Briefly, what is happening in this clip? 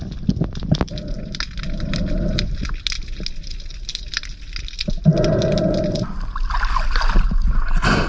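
Underwater ambience heard through a submerged camera: a low water rumble with many scattered sharp clicks and crackles.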